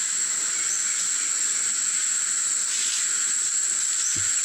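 Rainforest insects droning steadily at a high pitch, with a brief hiss about two and a half seconds in and a soft low thump near the end.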